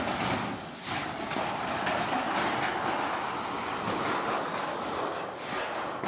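Wooden skirting panel being wrenched off the base of a travel trailer and dragged away: a loud, continuous scraping and rattling broken by repeated knocks.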